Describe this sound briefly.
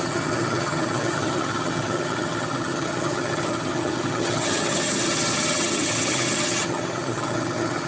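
Small band saw running steadily with a hum, its blade cutting through the stony skeleton of a Duncan coral with a gritty rasp.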